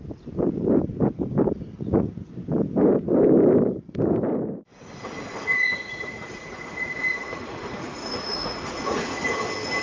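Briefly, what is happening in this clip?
A diesel railcar pulling away from a station platform.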